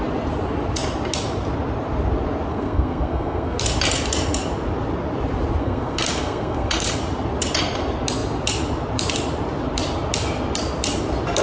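Cable pulley machine creaking and clicking through repeated triceps pushdowns: short creaks and clicks, sparse at first and then one or two a second from about three and a half seconds in, over a steady low background hum.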